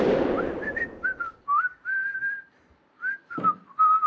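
A swelling whoosh that peaks and fades within the first second, then a person whistling a short, wandering tune: a single clear note sliding up and down in short phrases.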